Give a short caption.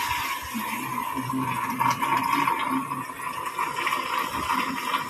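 Water draining from a stainless steel kitchen sink, swirling and gurgling down the plughole into the drain hose.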